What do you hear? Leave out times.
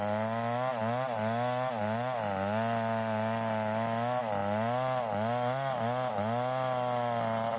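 Chainsaw engine running while ripping planks from a mango log.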